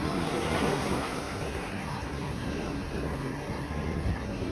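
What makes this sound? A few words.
ocean waves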